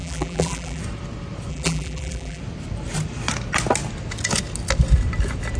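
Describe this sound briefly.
Scattered small metal clinks and taps of hand tools on rusty parts: pliers gripping and working a bolt, tools and small parts set down on concrete, a screwdriver scraping and prying at a rusted metal plate. A few sharper clinks stand out.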